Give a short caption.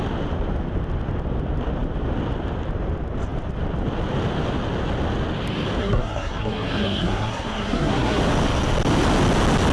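Loud rushing of air over the onboard camera of a radio-controlled glider in flight.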